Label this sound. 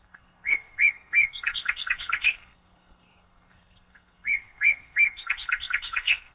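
bird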